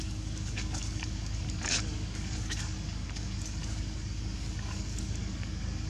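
A steady low hum, like a running engine, with short high-pitched ticks or squeaks scattered over it; the strongest comes about two seconds in. The sound drops out for a moment at the very end.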